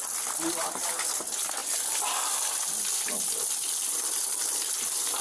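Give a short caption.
Water gushing steadily from a garden hose and splashing over a man's face and onto concrete, rinsing out pepper spray.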